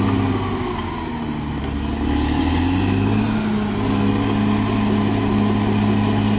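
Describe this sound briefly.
Caterpillar D6R XL crawler bulldozer's diesel engine working steadily.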